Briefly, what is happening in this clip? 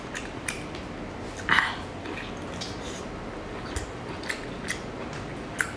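Close-miked eating of whole prawns.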